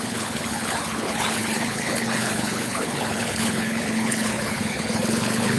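A motorcycle engine running steadily, getting louder near the end as it comes closer.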